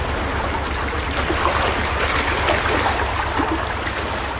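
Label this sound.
waves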